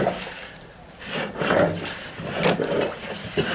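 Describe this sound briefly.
Sewer inspection camera on its push cable being fed along a cast iron drain line: irregular rubbing and scraping with scattered sharp knocks as the cable and camera head slide forward.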